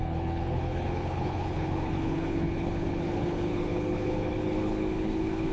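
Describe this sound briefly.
A 40-year-old Maruti 800's 796 cc three-cylinder engine at full throttle, heard from inside the cabin.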